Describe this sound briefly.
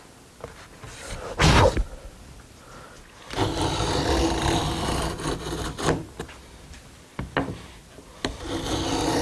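A Stanley 71½ hand router plane shaving a recess into a pine board.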